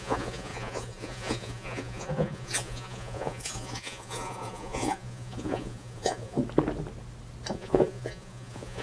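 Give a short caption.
Close-miked chewing of a soft burger covered in cheese sauce: wet mouth smacks and many small sharp clicks, with no let-up.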